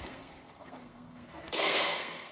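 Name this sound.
bang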